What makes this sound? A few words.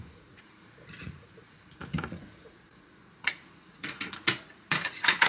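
kitchenware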